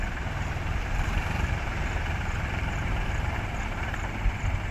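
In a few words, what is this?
tractor engine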